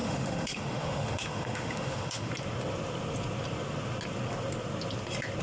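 Wooden spatula stirring chunks of carrot and yam in a stainless steel soup pot, with scattered sharp clicks and knocks against the pot over a steady hiss.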